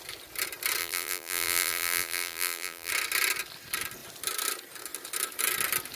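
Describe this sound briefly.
Irregular rattling and clattering from the moving vehicle that carries the camera, coming in uneven bursts with no steady engine note.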